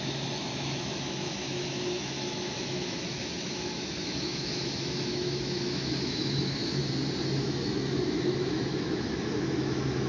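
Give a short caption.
Boeing 787 airliner's jet engines running at taxi power as it rolls past.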